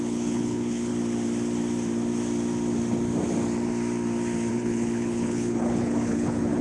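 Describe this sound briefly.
Boat engine running at a steady cruising speed with an even drone, over water rushing and spraying along a wooden hull.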